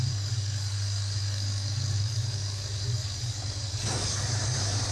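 PM30-MV milling machine running, its spindle driving an end mill through a metal part under a coolant spray: a steady low hum with a thin high whine over it. A louder hiss joins in about four seconds in and stops near the end.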